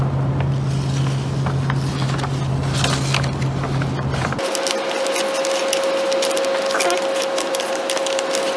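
Clear plastic vacuum-sealer bag crinkling and rustling with many small crackles as gloved hands slide a plate inside and smooth the bag over it. A steady low hum underneath stops abruptly about halfway through, and a faint steady higher tone takes its place.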